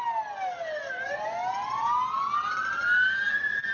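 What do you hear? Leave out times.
Emergency vehicle siren on a slow wail, loud and close.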